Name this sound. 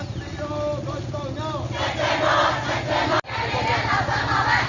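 crowd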